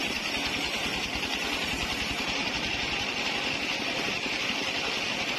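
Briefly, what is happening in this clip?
Portable bandsaw sawmill running steadily, its blade sawing lengthwise through a waru log, a continuous even-level machine noise with no pauses.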